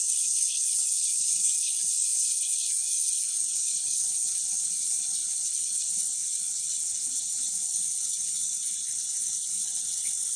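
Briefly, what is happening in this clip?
Thin stream of tap water running from a bathroom mixer faucet into a ceramic sink: a steady high hiss that barely changes.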